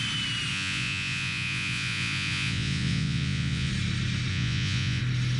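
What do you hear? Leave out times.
Straight-piped, tuned and deleted 6.7 Cummins inline-six turbodiesel idling on a cold start.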